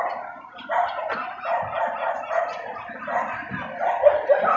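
A flock of seagulls calling, many calls overlapping one after another with only brief breaks.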